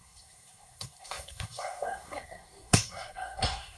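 Volleyball being struck by hands and forearms in play: a few quiet, sharp slaps, the sharpest about three seconds in.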